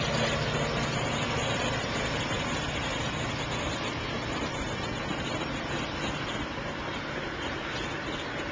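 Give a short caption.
EMD F40C diesel locomotive with a 16-cylinder two-stroke engine approaching and passing at close range.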